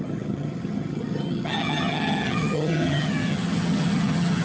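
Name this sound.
rooster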